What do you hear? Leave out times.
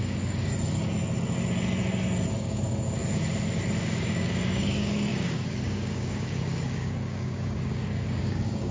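A vehicle horn honks a few short times.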